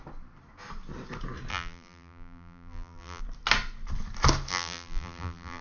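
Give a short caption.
Plastic card wrappers and cardboard being handled.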